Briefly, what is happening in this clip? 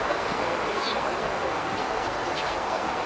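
Steady hum of outdoor city ambience.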